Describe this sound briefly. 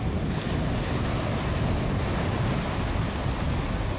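Surf breaking and washing up a sandy beach, with wind buffeting the microphone.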